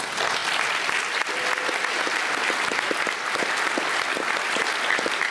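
Large audience applauding: dense, steady clapping that breaks out right at the start and keeps up without fading.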